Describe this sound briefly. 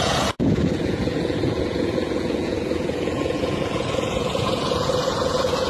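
Tractor engine running steadily.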